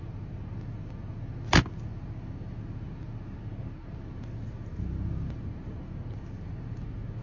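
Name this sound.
car cabin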